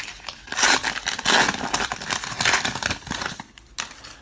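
Foil wrapper of a trading-card pack crinkling and tearing as it is ripped open by hand, in a run of rustles with the loudest rip about one and a half seconds in. A single sharp tap near the end.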